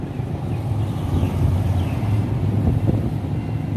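Road traffic, mostly motorbikes, running past: a steady low engine hum, with a couple of faint high squeaks about halfway through.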